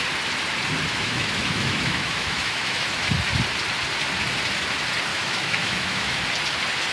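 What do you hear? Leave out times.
Heavy tropical downpour pouring steadily onto a dirt yard and banana plants, a dense even hiss of rain.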